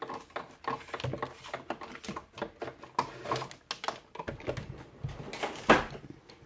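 Hand-cranked die-cutting machine being turned to emboss, the plate stack squeezing through the rollers with irregular clicks and creaks, followed by the plates being handled; a sharper knock about six seconds in.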